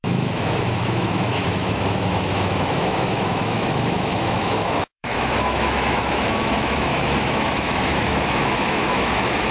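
Steady city street noise, a low traffic rumble, broken by two brief dropouts, just after the start and about halfway.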